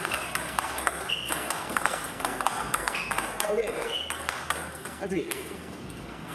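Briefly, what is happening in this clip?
Table tennis multiball practice: a rapid, unbroken run of sharp clicks as a stream of celluloid-type plastic balls is fed, struck with flat meet strokes off a rubber-faced paddle, and bounces on the table.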